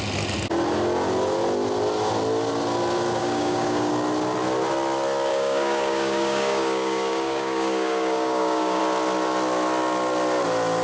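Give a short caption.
Pro Stock 4x4 pulling truck engines at full throttle, hauling a sled down the track.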